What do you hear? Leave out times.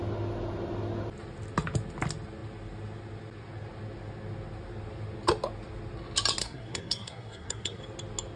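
Scattered sharp clinks of a metal spoon against a glass jar and a stainless steel mixing bowl as sauce is scooped out, over a steady background hum. The clinks come in a few clusters.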